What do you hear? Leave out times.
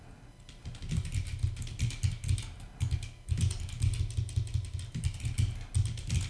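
Typing on a computer keyboard: fast runs of key clicks with a dull thud under each stroke, broken by a few short pauses.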